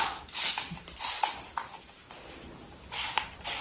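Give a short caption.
Hand-held spray bottle misting water onto hair: a series of short hissing sprays in two bunches.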